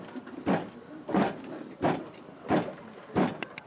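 Long wooden pestle pounding in a tall wooden mortar: six steady, evenly spaced thuds, about one every 0.7 seconds.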